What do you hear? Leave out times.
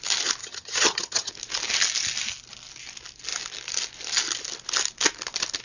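Foil wrapper of a Panini Illusions football card pack crinkling as it is handled and pulled open, with the cards sliding against each other as they are flipped through, in irregular rustling bursts.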